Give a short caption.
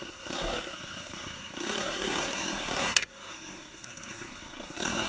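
Honda CRF four-stroke dirt bike engine heard close up from on board, revving up and down hard again and again as the rider works the throttle, with the bike clattering and rattling over rough ground.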